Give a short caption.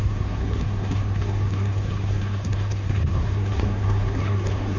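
Steady low machine hum.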